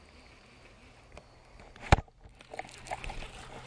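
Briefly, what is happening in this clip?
Steady flowing creek water.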